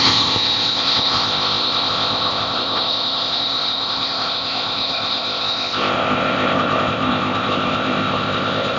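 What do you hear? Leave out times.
Engines running steadily on a concrete paving site.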